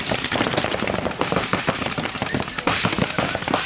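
Paintball markers firing in fast strings, a dense, unbroken crackle of sharp pops.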